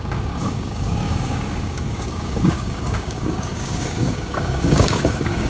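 Off-road vehicle's engine running at low speed over a rough track, with a few sharp clunks about two and a half seconds and five seconds in.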